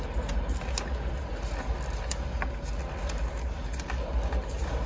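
Scattered light crackles and clicks of electrical insulation tape being wrapped around a spliced wire, with the harness wires rustling under the fingers, over a low steady rumble.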